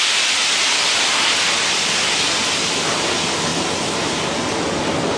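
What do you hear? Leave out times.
Loaded bottom-dump ore cars rolling slowly over an unloading pit while ore pours out of their open hopper gates, a steady rushing hiss.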